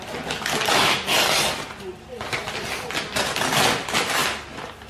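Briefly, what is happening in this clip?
Wrapping paper and tissue paper being pulled and torn off a large gift by hand, crinkling and rustling again and again. A short, high voice calls out briefly late on.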